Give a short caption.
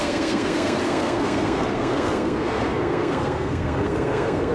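Steady mechanical drone of an off-road vehicle winching against a homemade chain ground anchor, with fine crackling over it.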